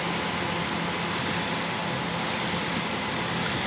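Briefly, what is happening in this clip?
Engines running under a steady hiss.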